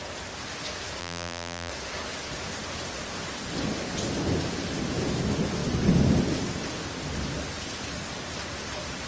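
Steady heavy rain with a roll of thunder that builds about four seconds in, rumbles loudest about six seconds in, and fades out a second later.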